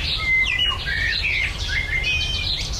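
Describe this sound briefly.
Wild birds singing and chirping, several at once, in a near-continuous chorus of high trills and tweets.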